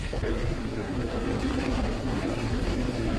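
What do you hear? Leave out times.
Mountain bike rolling along a dirt trail, heard from an action camera on the rider: wind rushes over the microphone with a deep rumble, over tyre noise from the trail.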